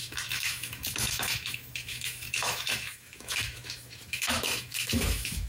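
A cat pawing and scratching at a mouse toy: a string of short, irregular scrapes and soft knocks, with a dull thump about four and a half seconds in.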